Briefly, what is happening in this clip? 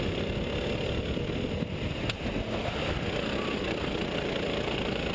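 Sodi RT8 rental kart engine running at racing speed, heard up close from the driver's seat, its note rising and falling again and again as the driver accelerates and lifts through the corners, over heavy wind and road noise. Other karts' engines are audible close behind.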